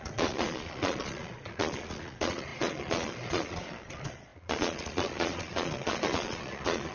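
Aerial fireworks going off in rapid succession: a dense run of sharp bangs, with a brief lull about four seconds in before the bangs come thick and fast again.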